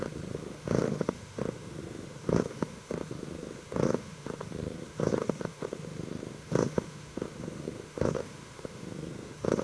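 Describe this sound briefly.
Domestic cat purring softly.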